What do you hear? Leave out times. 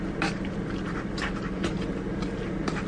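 A metal fork clicking and scraping against a tin can while shredding canned chicken.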